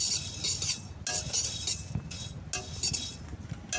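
Metal spatula stirring and scraping dry-roasted flattened rice (chira) around a metal kadai: a dry rustling scrape, broken by four or five sharp ringing clinks as the spatula knocks the pan, about one every second and a half.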